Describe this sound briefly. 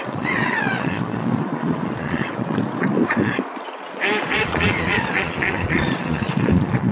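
Mallard ducks calling on the water.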